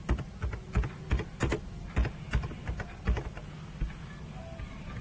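Computer keyboard being typed on: about a dozen separate, uneven keystrokes over the first three seconds, then a single key press about four seconds in.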